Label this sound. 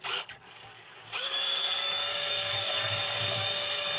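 water pump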